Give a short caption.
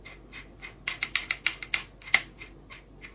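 Small irregular clicks, taps and scrapes of an angle grinder's spindle and a rubber drive wheel being handled and fitted together by hand.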